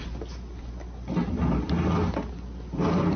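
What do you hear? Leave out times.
A few scattered knocks and rustles from handling food at a table as a man leans in to bite a steak taco.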